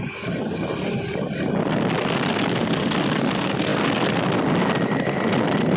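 Wind rushing over the microphone of a phone carried on a moving motorcycle, mixed with engine and road noise; the rush gets louder about a second in.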